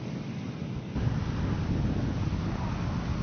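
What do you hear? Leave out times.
Strong wind buffeting the microphone over the wash of breaking surf.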